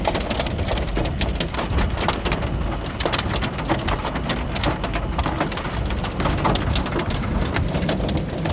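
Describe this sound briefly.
Thunderstorm wind and rain: a steady low rush with many light ticks of scattered raindrops.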